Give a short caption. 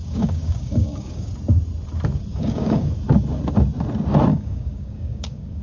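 Ratchet and socket on a car's oil drain plug, working it loose: irregular knocks and sharp metallic clicks.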